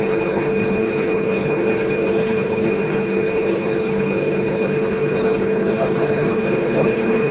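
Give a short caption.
Steady, faint electrical hum made of several fixed tones, with no other clear sound.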